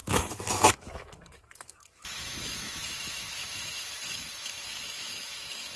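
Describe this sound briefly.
Paper and blue painter's tape being peeled and torn off a fiberglass hull patch: irregular crinkling and ripping.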